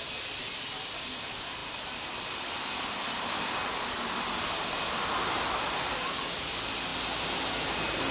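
Steady high hiss of steam from a steam locomotive standing ready to leave, swelling slightly near the end.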